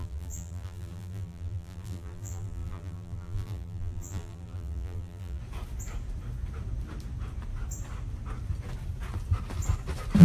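A dog panting faintly in quick, irregular breaths, over a low steady background hum.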